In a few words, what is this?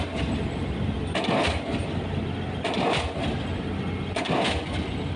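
pile driver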